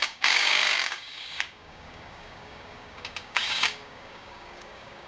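Cordless impact wrench loosening bolts on the rear plate of a tractor engine: a few quick taps and then a long burst of hammering about half a second in, and a second, shorter burst with a high motor whine at about three and a half seconds.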